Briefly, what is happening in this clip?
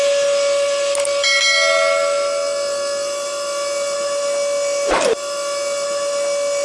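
Small electric motor running with a steady high whine.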